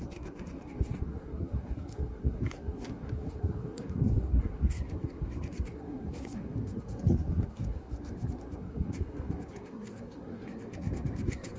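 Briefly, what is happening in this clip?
Felt-tip marker nib rubbing and scratching over a soft plastic action-figure collar as it is coloured, with soft handling rustle and small clicks.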